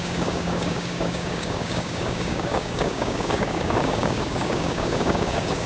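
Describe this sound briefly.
Motorboat engine running steadily at speed while towing a wakeboarder.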